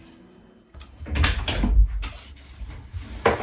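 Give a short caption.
An interior door being handled: a handle and latch clicking and a few knocks.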